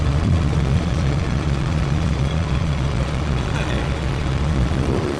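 Large vehicle engine idling with a steady low hum.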